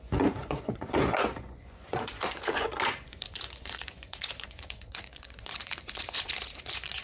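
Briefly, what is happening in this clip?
Handling a Milwaukee laser's plastic battery holder and lithium-ion cell: two sharp plastic knocks.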